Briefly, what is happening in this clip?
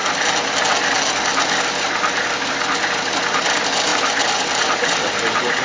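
Refurbished dough roller machine running: its electric motor and side drive chain turning the plastic rollers with a steady mechanical whir.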